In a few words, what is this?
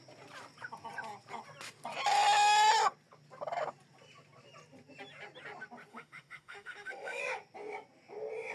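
chicken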